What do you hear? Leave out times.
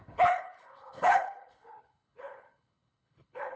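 Dog barking: a quick run of short huffs.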